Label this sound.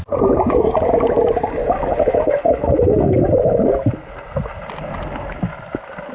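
underwater bubbles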